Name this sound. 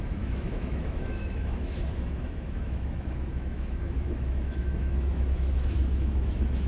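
diesel locomotive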